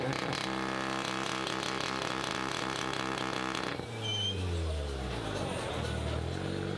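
Modified Volkswagen Golf engine revved hard: the revs climb quickly and hold steady high for about three and a half seconds, then the throttle is let off and the revs fall away with a brief whistle. The engine is revved up again about two seconds later and eases back near the end.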